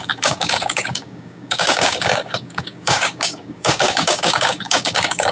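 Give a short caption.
Typing on a computer keyboard: quick runs of keystrokes in several bursts with short pauses between them.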